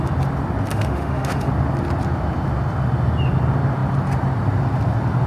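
A steady low motor hum, with a short high bird chirp heard three times and a few light footsteps on asphalt.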